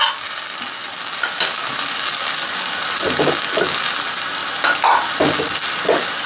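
Sliced onions frying in hot oil in a nonstick pan: a steady sizzling hiss with scattered sharp crackles and pops.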